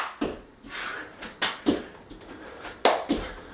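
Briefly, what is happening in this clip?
Feet landing on an exercise mat over a wooden floor during squat jumps with the feet jumping out and back in.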